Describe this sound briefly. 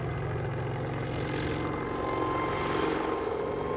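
Kamov Ka-26 coaxial-rotor helicopter flying overhead, its twin radial piston engines and rotors running with a steady drone and a high whine on top.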